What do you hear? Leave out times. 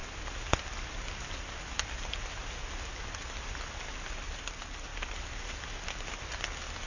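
Rain pattering and dripping on wet leaf litter and foliage.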